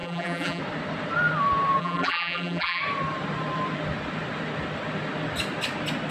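Small Lhasa apso dog whining in a high drawn-out tone, broken in the middle by two sharp yips about half a second apart. A few faint clicks come near the end.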